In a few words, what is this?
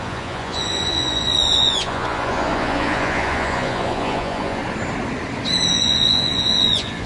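bird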